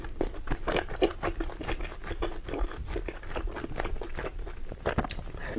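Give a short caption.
Close-miked chewing and biting of glazed sweets in brown sugar syrup, with many short wet clicks and mouth smacks throughout.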